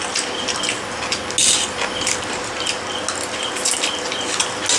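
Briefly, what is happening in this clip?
Forks clinking and scraping on stainless steel plates, many sharp, irregular clinks as two people eat noodles.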